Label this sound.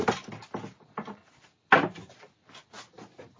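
router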